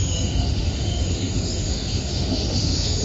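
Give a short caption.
Dawn ambience: insects trilling in repeated high pulsed bursts, with scattered bird chirps and calls, over a steady low rumble.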